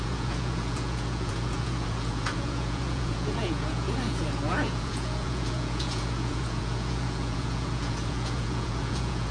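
A steady low machine hum, such as a fan or appliance running, with a few light clinks of a metal spoon against a stainless steel pot as ground beef is stirred.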